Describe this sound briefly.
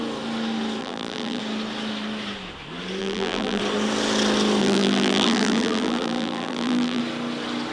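Car engine held at high revs in a burnout, over a wide hiss of spinning-tyre noise.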